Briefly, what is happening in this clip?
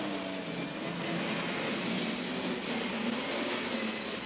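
Super stock pulling tractor running at full throttle under load as it drags a weight-transfer sled.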